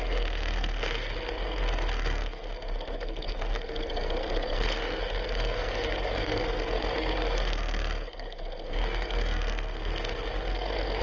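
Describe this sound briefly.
Motorcycle engine running steadily at low speed.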